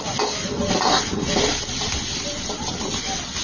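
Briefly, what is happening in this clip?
A metal ladle scraping and knocking irregularly against a wok as rice and greens are stir-fried, over a steady high sizzle of the frying.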